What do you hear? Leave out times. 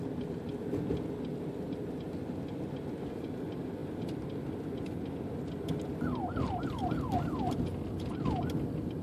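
Steady engine and road noise inside a moving car.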